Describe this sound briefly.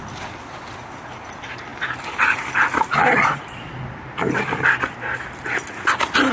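Two huskies playing rough with each other, vocalizing in repeated bursts of whines and yips with short quiet gaps between.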